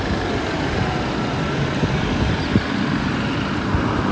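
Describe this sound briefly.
Street traffic ambience: a steady low rumble of cars on a nearby town road.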